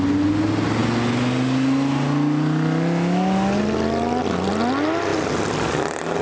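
Lamborghini Huracán's V10 accelerating away, its engine note climbing steadily for about four seconds, dropping sharply at a gear change and climbing again. Near the end a second car's engine rises as it passes close.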